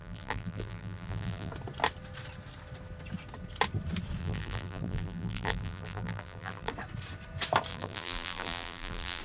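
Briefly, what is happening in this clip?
Masking tape and masking paper being handled: tape pulled and pressed on, paper rustling.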